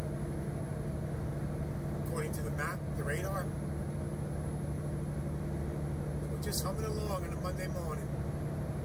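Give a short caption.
Cab interior of a Peterbilt 579 semi-truck at highway speed: a steady, loud engine and road drone with a strong low hum, running unchanged throughout.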